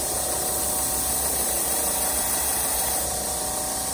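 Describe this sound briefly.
Single-speed belt grinder running steadily, its motor humming and the abrasive belt hissing over a waterfall platen.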